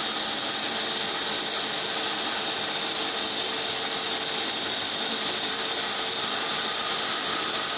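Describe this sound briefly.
Hydraulic rock drill on a tunnel bolting rig's boom, drilling a bolt hole into the rock wall, running loud and steady.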